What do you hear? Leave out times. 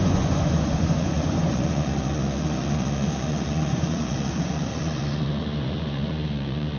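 Maxxi Bimo combine harvester's diesel engine running steadily as the machine crawls on its tracks through muddy paddy, a low drone that gradually fades as it moves away.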